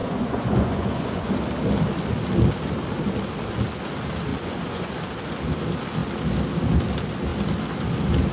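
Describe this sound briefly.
Heavy rain pouring steadily.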